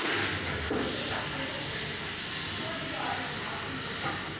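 Two sharp handling knocks, about a second apart near the start, as a plastic airsoft rifle stock and a cordless drill are picked up and set in position, over a steady background hiss.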